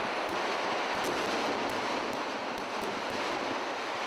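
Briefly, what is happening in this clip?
Fireworks display: a dense, continuous crackle and rumble of many firecrackers and shell bursts, with sharp cracks scattered throughout.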